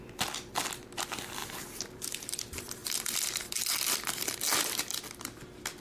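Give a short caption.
Foil trading-card packs crinkling and rustling as they are handled and a pack is torn open.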